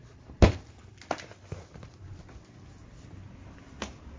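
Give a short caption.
Sharp knocks and crinkling from a parcel of saree stock being handled and opened.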